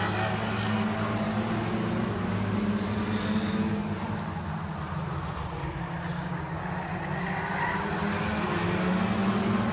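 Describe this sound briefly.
Several Lightning Rods saloon stock cars racing on an oval track: a steady mix of engines at full throttle, their notes rising and falling as the cars come past.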